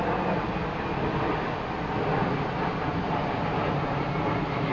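Steady outdoor street noise: a continuous low rumble of vehicles with no distinct events.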